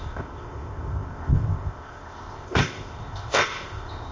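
Two crisp clicks of golf irons striking balls off driving-range mats, about a second apart, the later one his own iron shot. A dull thump comes about a second in.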